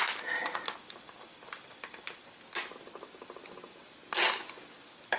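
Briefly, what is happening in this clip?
Sharp plastic clicks and snaps as a thin pick pries at the seam of a DJI Phantom 4 drone battery's hard plastic case: single snaps at intervals.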